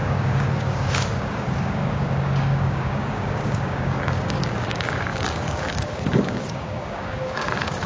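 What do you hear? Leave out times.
Coffee mixture splashing and sloshing in short spells as it is poured from a container onto cotton shirts, over a steady low rumble of wind on the microphone.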